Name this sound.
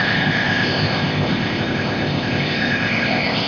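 jet engine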